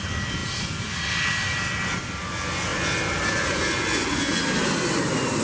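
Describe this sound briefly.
Airbus A320-family twinjet's engines at takeoff power.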